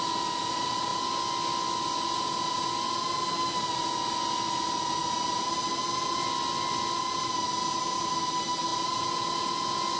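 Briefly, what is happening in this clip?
Brushless motors and propellers of a 3-inch micro FPV quadcopter holding a hover on a test flight of a new PID tune: a steady, even whine whose pitch wavers only slightly.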